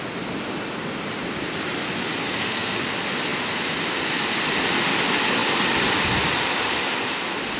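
Steady rushing noise of ocean surf on a beach, with wind on the microphone.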